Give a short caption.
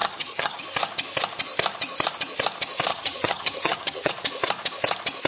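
1883 Crown pumping engine, a flame-ignition, non-compression gas engine with a spool valve, running steadily on a hydrogen-propane illuminating-gas mix. It makes a rapid, even clatter of mechanical clicks and knocks.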